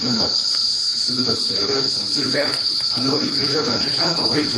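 Crickets chirring in a steady high-pitched drone, with people talking indistinctly underneath.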